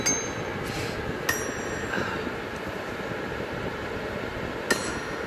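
A few sharp, ringing glassy clinks of a pointed prosthetic spike leg striking a glass floor: three in the first second and a half and one more near the end, over a steady hiss.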